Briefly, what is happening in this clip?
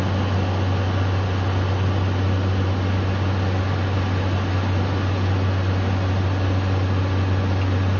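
Cessna 208 Caravan's Pratt & Whitney PT6 turboprop engine and propeller heard from inside the cockpit in flight: a steady, deep drone with a constant hiss of airflow over it.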